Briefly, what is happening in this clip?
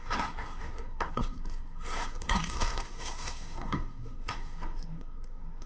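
Hands handling and tearing open a cardboard Upper Deck Clear Cut hockey card box: irregular rustling, light clicks and taps of cardboard.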